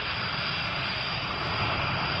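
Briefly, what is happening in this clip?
The two Turbo-Union RB199 turbofans of a Panavia Tornado IDS running at taxi power, a loud, steady jet whine.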